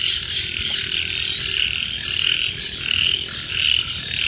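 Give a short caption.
Night chorus of frogs and insects.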